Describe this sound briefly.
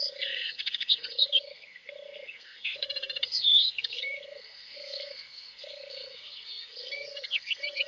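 Animal calls.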